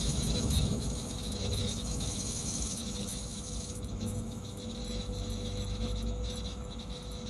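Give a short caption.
Cabin noise inside a stopped car.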